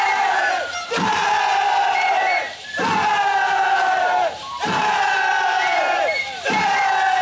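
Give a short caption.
A Shacshas dance troupe yelling together in unison.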